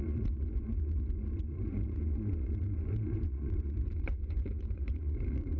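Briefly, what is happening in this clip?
Steady low rumble of wind and road noise on a bicycle-mounted camera while riding on city pavement.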